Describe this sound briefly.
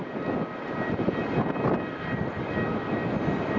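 Airbus A380's four turbofan engines running through approach and landing: a steady rushing jet noise with several high, steady whining tones held above it.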